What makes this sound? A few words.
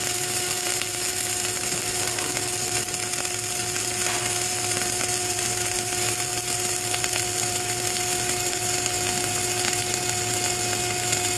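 welding arc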